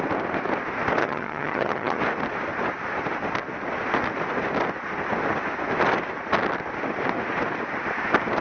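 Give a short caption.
Steady wind noise on a helmet-mounted camera's microphone from riding at speed in a road-cycling pack, broken by many small knocks and rattles.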